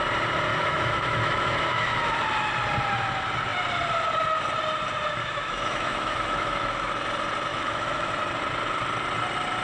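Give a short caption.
A Sodi kart's 390cc four-stroke single-cylinder engine, heard onboard at racing speed.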